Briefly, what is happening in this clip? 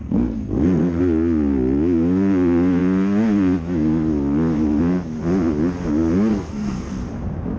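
Honda CRF250R motocross bike's single-cylinder four-stroke engine at racing revs. The pitch climbs and falls over and over as the throttle is worked through corners and gear changes, with the throttle chopped briefly several times.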